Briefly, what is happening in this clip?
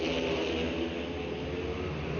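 A pack of long-track racing motorcycles with 500 cc single-cylinder engines running flat out together as they race through a bend and down the straight.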